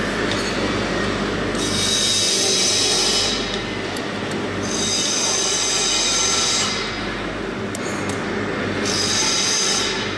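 Three bursts of a high-pitched mechanical whine, each lasting one to two seconds and fading out, over a steady electrical hum.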